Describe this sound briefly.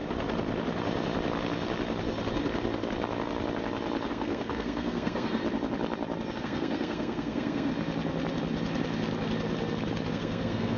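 Bell 212 twin-turbine helicopter with its two-bladed main rotor running at full power in a hover and climb under a long-line water bucket, giving a steady rhythmic rotor thump (the 'Teppichklopfer' carpet-beater beat) over a constant high turbine whine.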